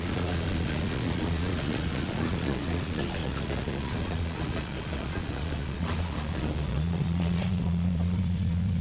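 Loaded coal hopper cars rolling past with a steady rumble and occasional clicks of wheels over rail joints. About seven seconds in, a steady low engine hum joins it.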